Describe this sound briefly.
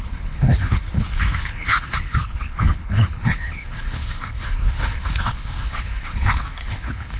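A Vizsla and a Dobermann play-fighting, making rough play noises: short, irregular low growls and grunts mixed with brief high squeaks.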